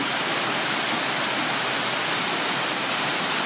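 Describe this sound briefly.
Steady rush of water pouring through a fish grader's flexible hoses and churning in the basins.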